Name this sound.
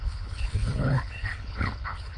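dog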